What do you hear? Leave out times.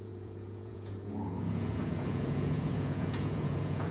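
Indesit IDC8T3 condenser tumble dryer running with a steady motor hum and light knocks of the load tumbling in the drum.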